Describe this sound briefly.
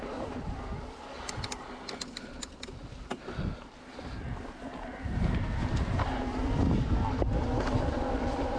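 Specialized Turbo Levo e-mountain bike rolling along a loose gravel trail.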